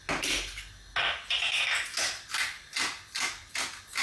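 Hand pepper mill grinding peppercorns: a run of short crunching twists, about two and a half a second, after a first single twist.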